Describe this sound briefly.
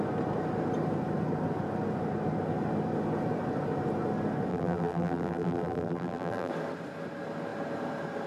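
Harbour ferry engines running with a steady drone over rushing water and wind.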